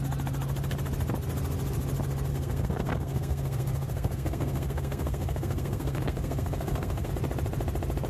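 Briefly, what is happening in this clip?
Helicopter in flight, heard from inside the cabin: loud, steady rotor and engine noise.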